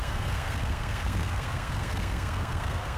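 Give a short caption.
Loud, steady rumble of a vehicle on the move, road and engine noise heard from inside the vehicle.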